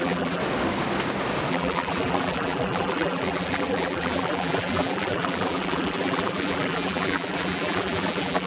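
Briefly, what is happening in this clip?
Muddy flash-flood water rushing down a steep stone gully and drain in a steady, loud torrent.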